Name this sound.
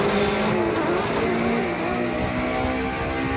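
car engine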